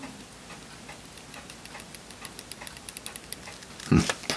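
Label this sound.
tweezers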